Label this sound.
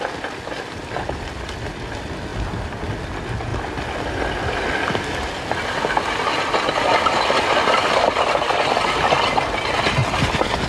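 lava flow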